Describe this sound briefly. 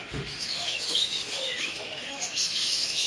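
Several young Alexandrine parakeet (raw parrot) chicks calling together, a continuous chorus of shrill chirps and squawks.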